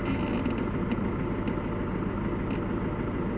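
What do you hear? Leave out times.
Diesel engine of a CAT wheel loader running close by as it tips a bucket of concrete mix (sand and gravel) into the vehicle, heard from inside the cab. The material pours with a hiss and a few scattered clicks.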